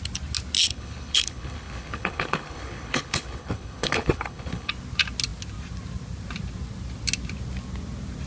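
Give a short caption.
Hand socket ratchet clicking in short, uneven runs as it backs off the nuts on an alternator's rear cover, with pauses between runs.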